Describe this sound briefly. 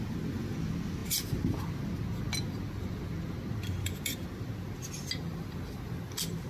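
A hand scraper prying small resin calibration prints off a 3D printer's build plate, with scattered sharp clicks and ticks as the blade catches and the prints snap loose.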